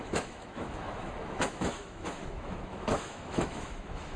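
Open incline railway car running down a very steep track: a steady rattling rumble from the wheels and carriage, broken by irregular sharp clacks and knocks.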